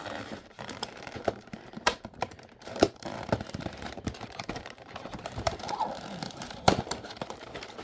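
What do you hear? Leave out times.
Hard plastic display shelves and miniature toy food pieces being handled and shifted, a steady rustle broken by frequent sharp plastic clicks and clacks.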